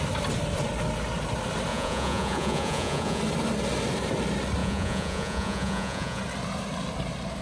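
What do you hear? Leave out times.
Mahindra Bolero 4x4 pickup's diesel engine pulling the truck through a muddy track.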